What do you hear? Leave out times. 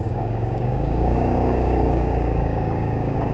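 Motorbike engine and street traffic noise, continuous.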